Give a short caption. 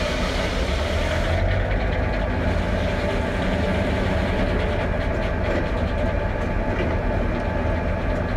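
Foley Belsaw circular sawmill with a 52-inch blade, driven off a Ford 4000 diesel tractor, running steadily.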